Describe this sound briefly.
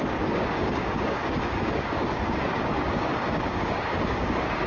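Vande Bharat Express trainset sounding its horn in two blasts.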